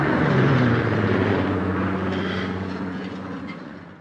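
A motor's steady droning hum whose pitch slides down early on, as a passing engine does, then fades away gradually toward the end.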